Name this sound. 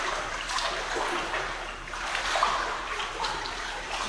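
water splashing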